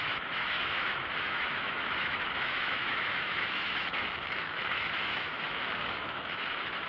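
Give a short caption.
Steady rolling noise of a velomobile moving along an asphalt road.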